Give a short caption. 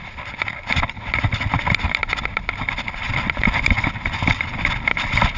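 Mountain bike ridden fast down a rough dirt trail: tyres on dirt with many sharp rattles and knocks from the bike over the bumps.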